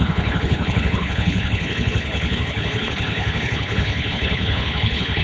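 An engine idling steadily, with a rapid, even low thudding.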